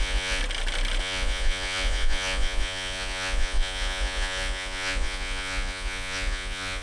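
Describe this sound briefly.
1990 Mercedes-Benz 300D 2.5 Turbo's five-cylinder turbo diesel idling with a steady, rapid diesel clatter just after a cold start.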